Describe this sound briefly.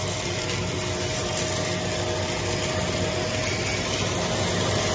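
Vacuum cleaner running steadily over carpet, its motor hum to the fore, as it picks up a thick, clunky mix of debris that rattles through it.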